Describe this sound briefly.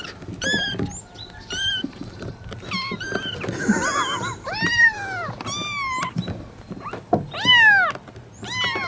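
A litter of seven four- to five-week-old kittens meowing over one another.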